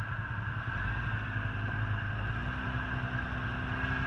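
Jeep Cherokee XJ's engine running steadily under load as it crawls through deep mud, its note rising slightly about a second in.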